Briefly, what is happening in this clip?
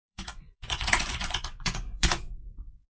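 Typing on a computer keyboard.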